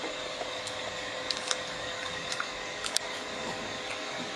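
Eating by hand: chewing, and fingers mixing soft dhido and nettle curry on a metal plate, with a few light clicks between about a second and a half and three seconds in, over a steady background hiss and hum.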